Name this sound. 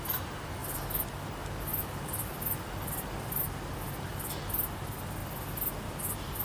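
cricket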